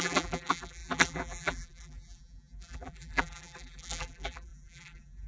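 Plastic and paper packaging rustling and crinkling as it is handled, with dense crackles in the first two seconds, then a few scattered ones.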